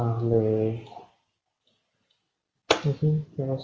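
A man's voice: a drawn-out vocal sound held for about a second, then, after a pause, a few quick words.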